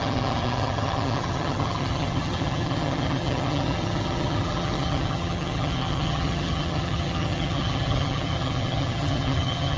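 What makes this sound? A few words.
tractor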